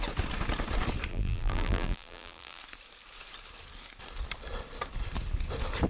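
Downhill mountain bike riding on a rough dirt trail: wind buffeting the microphone and the bike rattling and knocking over roots and rocks. The rumble drops away suddenly about two seconds in for about two seconds, then builds again.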